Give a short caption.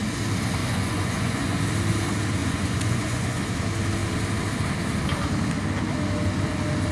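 Komatsu PC200 hydraulic excavator's diesel engine running steadily under working load while it digs and moves soil.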